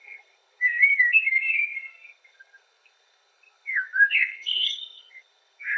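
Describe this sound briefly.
A songbird singing.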